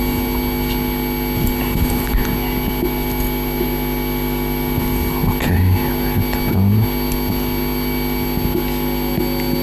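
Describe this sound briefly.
Steady electrical mains hum, several steady tones at once.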